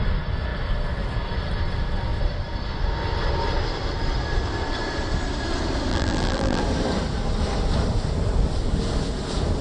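Boeing 747-400's four turbofan engines on final approach, a steady rumble with a thin high whine as the jet passes low overhead.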